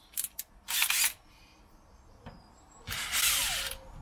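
Cordless drill with a cone cutter: a few short clicks of the tool being handled and set in place, then about three seconds in a brief burst of the drill running, its whine falling as it slows.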